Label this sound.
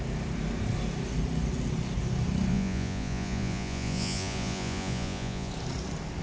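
background rumble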